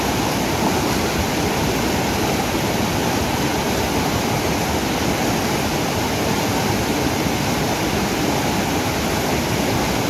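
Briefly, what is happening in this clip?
Steady rushing of a fast, shallow mountain river running over rocks and rapids.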